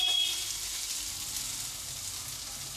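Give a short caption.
Chopped tomato and onion sizzling in hot oil in a non-stick frying pan, stirred with a wooden spatula that knocks against the pan several times.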